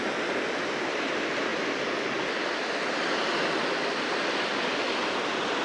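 Small surf waves washing steadily onto a sandy beach.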